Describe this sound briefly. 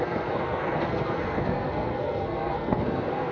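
Steady rolling road noise from a bicycle, with wind buffeting the bike-mounted camera's microphone.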